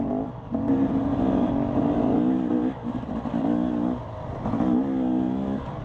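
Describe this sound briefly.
Dirt bike engine being ridden, its revs constantly rising and falling with the throttle, with a few brief drops as the throttle is rolled off.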